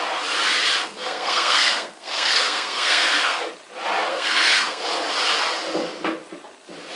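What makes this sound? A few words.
table saw sled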